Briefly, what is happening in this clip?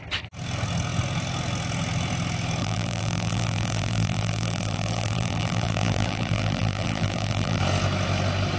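Mahindra tractor's diesel engine running steadily under a loaded trolley.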